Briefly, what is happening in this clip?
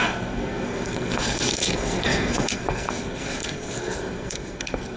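Plastic parts of a Transformers Hailstorm action figure being handled and pegged together: irregular sharp clicks of plastic snapping and knocking into place over a rustle of fingers working the toy close to the microphone.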